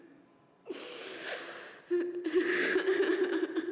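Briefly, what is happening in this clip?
A woman laughing behind her hand.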